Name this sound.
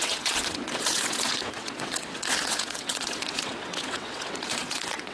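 rustling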